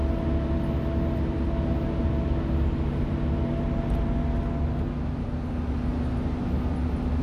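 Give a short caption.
Volvo B9SALE articulated bus's diesel engine and ZF Ecomat automatic gearbox heard from inside the passenger cabin while the bus is under way: a steady, deep drone with a few whining tones.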